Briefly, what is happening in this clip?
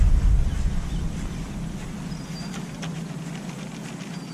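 A fishing reel being wound during a slow lure retrieve, with faint light ticks and clicks, over a steady low hum.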